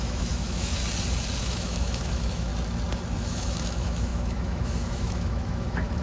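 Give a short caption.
Food sizzling on the grate of a Kamado Joe ceramic charcoal grill, over a steady low rumble.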